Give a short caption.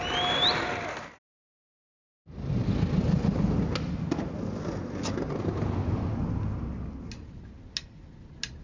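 Skateboard wheels rolling on concrete, with several sharp cracks of the board popping and landing, cut by two brief silences.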